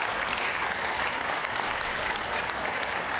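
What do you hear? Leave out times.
Audience applauding steadily: continuous clapping from the ringside crowd.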